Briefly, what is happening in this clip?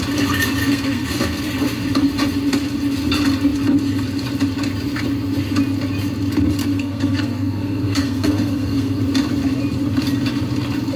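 A steady low mechanical hum with scattered light clicks and knocks.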